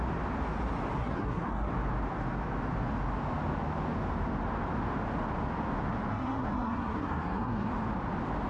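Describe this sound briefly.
Steady rumble of vehicle noise.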